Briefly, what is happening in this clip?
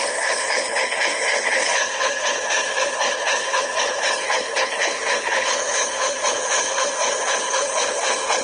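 Electric model train running around a track loop.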